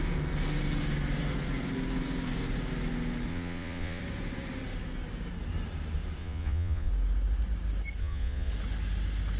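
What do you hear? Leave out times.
A truck's diesel engine running steadily with road noise as it drives.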